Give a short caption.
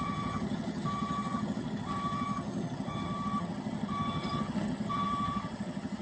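A heavy truck's diesel engine running steadily while it maneuvers the Hammar side-loader.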